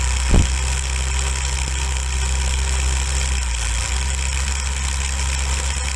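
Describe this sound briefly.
Small go-kart engine running at a steady speed while the kart drives through snow.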